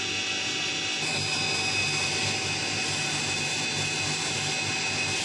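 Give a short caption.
CO2 laser engraving machine running while it raster-engraves a photo into MDF: a steady whirring hiss with high-pitched motor whine.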